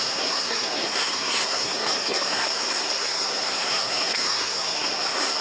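Steady high-pitched drone of insects in the forest, with a few faint clicks and one sharper click about four seconds in.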